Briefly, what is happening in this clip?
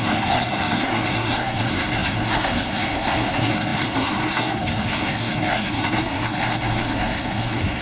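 Deutz-Fahr Agrolux 80 tractor's four-cylinder engine running steadily under load, driving a PTO-powered Maschio Terminator flail shredder that is chopping dry crop residue. The engine hum and the shredder's spinning rotor merge into one dense, unbroken machine noise.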